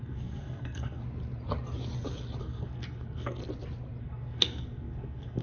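Eating sounds: wet squishing and chewing of butter-dipped king crab meat and sauce-covered noodles, with scattered small clicks and one sharp click about four and a half seconds in.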